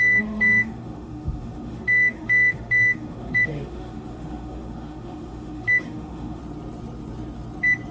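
Over-the-range microwave keypad beeping as its buttons are pressed: short, high, identical beeps, three quick ones, then three more, then single beeps every couple of seconds, over a steady low hum.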